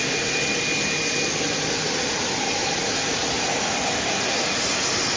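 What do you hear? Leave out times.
Spiral vacuum-cleaner hose extrusion line running: a steady mechanical hiss and hum from its motors.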